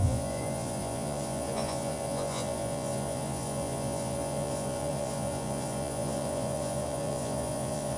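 Vintage Karger metal lathe starting up and then running steadily, its motor and spindle drive giving a steady high whine over a low hum.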